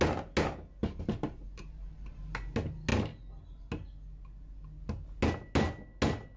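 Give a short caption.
Sharp knocks of a screwdriver against the metal fan cover of a Kärcher vacuum cleaner motor as the cover is pried off.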